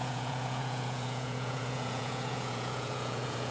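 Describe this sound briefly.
Kirovets K-700 tractor's heavy diesel engine running hard under load while pulling a weight sled.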